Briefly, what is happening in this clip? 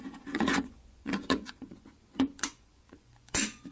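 Clicks and knocks of the test key working a Gent manual fire alarm call point.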